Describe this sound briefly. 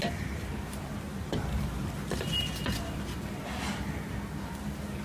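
A few light clicks and knocks as a plastic cup of printing paste and its lid are handled and set down by a stainless steel plate.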